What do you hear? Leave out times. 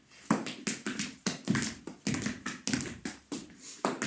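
Percussive dance footwork.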